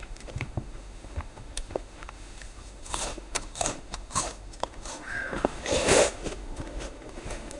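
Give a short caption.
Close-miked eating of roasted beef bone marrow: a metal spoon scraping marrow out of a split bone, with chewing and several louder wet sucking sounds from the mouth.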